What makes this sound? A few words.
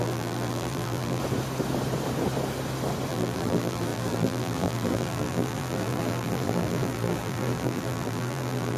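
boat motor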